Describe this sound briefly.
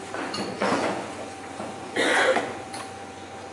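A few short, sharp knocks and clinks: a steel-tipped dart striking a Winmau bristle dartboard, with glasses and cutlery clinking in the room.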